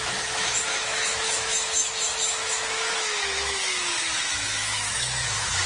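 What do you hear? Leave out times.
High-speed die grinder porting an aluminium cylinder head: a steady whine over a rasping grind.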